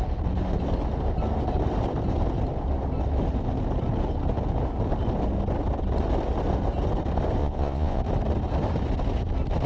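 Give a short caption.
Harley-Davidson touring motorcycle's V-twin engine running at a steady cruising speed, mixed with a steady rush of wind on the bike-mounted microphone.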